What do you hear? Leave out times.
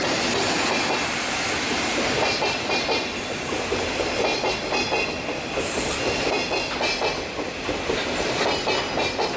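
Works train of chiki flat wagons loaded with rails, hauled by an EF65 electric locomotive, rolling past. The wheels clatter over the rail joints.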